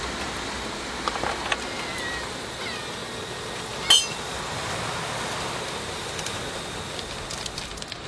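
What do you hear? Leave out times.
Steady hiss of rain, with scattered light clicks and taps of cooking utensils.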